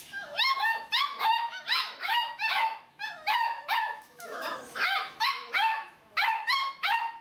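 Beagle puppies barking: a rapid string of high-pitched yips, about three a second, with brief pauses.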